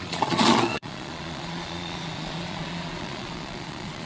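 People shouting for about the first second, cut off suddenly, then the steady low hum of an idling vehicle engine.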